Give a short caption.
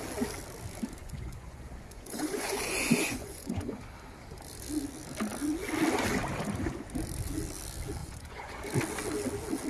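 Sea water slapping and splashing against the side of a small boat, with the noise swelling and easing unevenly.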